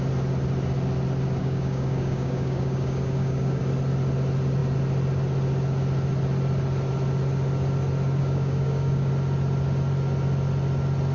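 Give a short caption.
Cabin noise of a 2010 Nova Bus LFS city bus travelling at a steady speed: a constant low engine and drivetrain drone over tyre and road noise, with a faint higher whine in the mix.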